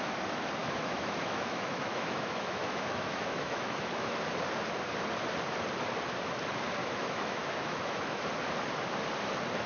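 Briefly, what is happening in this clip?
A shallow river running over rocky rapids: a steady, unbroken rush of water.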